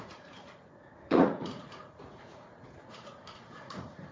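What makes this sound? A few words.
knock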